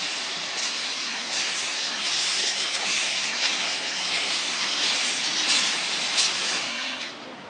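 DR class 52 steam locomotive 52 8134-0 moving slowly, with steam hissing steadily and pulsing in slow, even beats a little under a second apart. The hiss stops abruptly just before the end.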